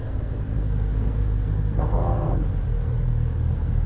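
Kawasaki ZX-10R's inline-four engine running with a deep, low purr under wind noise as the bike rolls down to a stop in town traffic. A short steady-pitched tone sounds about two seconds in.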